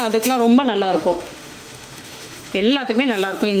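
A woman speaking in two short phrases, with a faint sizzle from the gravy simmering in the pan in the pause between them.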